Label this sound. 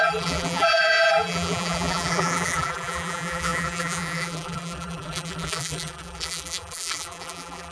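air horn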